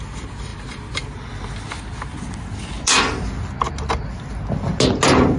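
A chainsaw being handled and wiped down with a cloth: light rubbing and small clicks, with a sharp knock about three seconds in and two more close together near the end as the saw and chain are moved against the table.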